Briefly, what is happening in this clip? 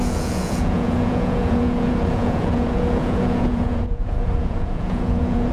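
Two EF64 electric locomotives coupled together, hauling a freight train, approach and pass close by. A steady hum sits over a low rumble of wheels on rail that grows louder throughout.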